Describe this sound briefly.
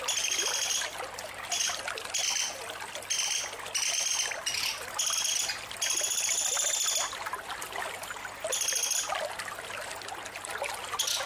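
Female pelatuk sampit woodpecker calling in rapid, high chattering trills.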